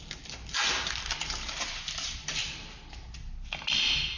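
Tape guide strips being pulled off a wall: short ripping and rustling sounds, with a sharp click and a brief rip about four seconds in.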